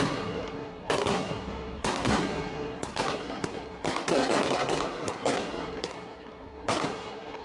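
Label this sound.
fireworks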